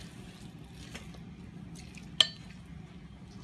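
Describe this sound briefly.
Wooden chopsticks knocking and scraping against a rice cooker's inner pot as pieces of char siu pork are turned, in irregular sharp clicks. Under them is a faint sizzle of the marinade cooking down over high heat.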